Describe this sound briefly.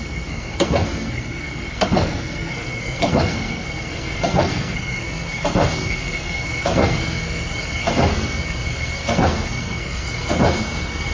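Brown T-350L trim press cycling.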